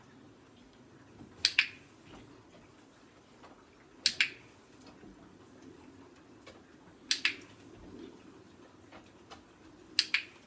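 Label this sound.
clicker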